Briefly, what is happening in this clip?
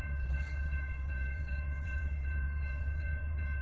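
Railroad grade-crossing warning bell ringing a steady run of metallic strokes while the crossing gates rise.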